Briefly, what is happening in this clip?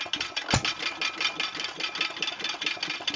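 1916 Fairbanks Morse 1.5 hp headless hit-and-miss stationary engine running.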